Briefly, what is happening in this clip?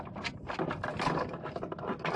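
Belt of linked 7.62 mm minigun cartridges clattering and clinking as it is fed by hand into a metal ammunition can, a dense irregular metallic rattle with a few sharper clacks.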